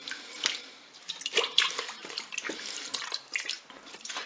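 A spoon stirring duck legs and vegetables through a thin red wine broth in a multicooker's pot: wet sloshing and dripping, with irregular light clicks of the spoon.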